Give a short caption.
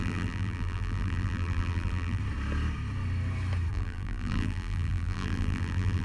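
ATV engine running as the quad is ridden over a rough trail, its pitch rising and falling with the throttle.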